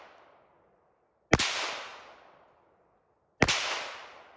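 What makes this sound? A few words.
pistol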